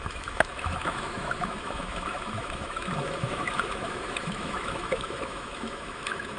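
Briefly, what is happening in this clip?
Underwater ambience picked up by a camera held below the surface: a steady muffled hiss of moving water, with a few faint clicks scattered through it.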